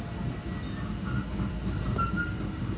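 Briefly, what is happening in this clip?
Metro-North commuter train running along the tracks, heard from inside the passenger car: a steady low rumble of wheels and car body, with a faint whine that comes and goes.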